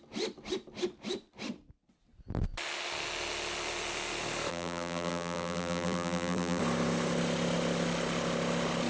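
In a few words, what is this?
power drill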